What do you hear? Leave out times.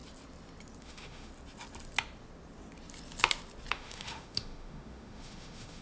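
Cutlery on a plate while steak is being cut and eaten: a handful of sharp clicks and taps.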